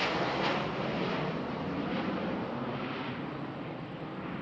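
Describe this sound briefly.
A formation of six jet fighters flying over.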